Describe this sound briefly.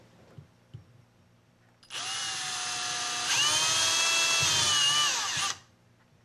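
Cordless drill running a small center drill into the metal cap of an old quartz crystal held in a vise.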